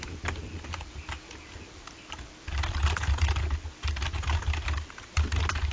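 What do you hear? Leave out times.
Typing on a computer keyboard.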